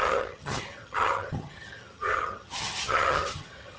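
A woman breathing hard from exertion, in short, forceful exhales about every half second.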